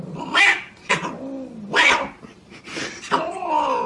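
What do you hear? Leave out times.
Domestic cat yowling in about five short calls that bend in pitch.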